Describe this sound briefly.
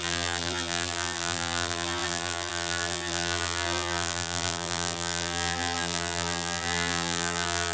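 Petrol brush cutter running at high revs while cutting tall grass, its engine note wavering up and down as the cutting head takes the load of the grass.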